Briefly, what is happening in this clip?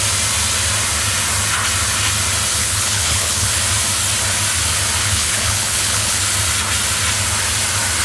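Doff superheated steam cleaning lance spraying a continuous jet of hot water and steam onto a patio slab to strip black spots: a steady, loud hiss, with a low steady hum underneath.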